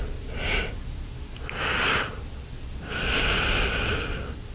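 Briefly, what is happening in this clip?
Soft whispering close to the microphone: several short breathy phrases.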